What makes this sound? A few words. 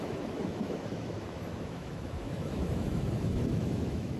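waves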